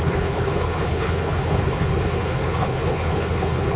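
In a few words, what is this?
combine harvester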